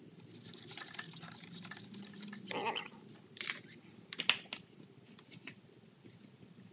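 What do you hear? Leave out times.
Irregular light clicks and ticks of a hand nut driver turning down the bolts on a lawn mower's air-filter backing plate.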